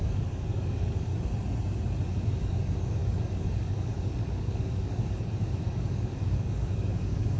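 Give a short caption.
Car driving at highway speed, heard from inside the cabin: a steady low rumble of tyres on the road and engine.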